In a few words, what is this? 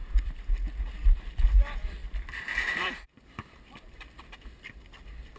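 camera handling noise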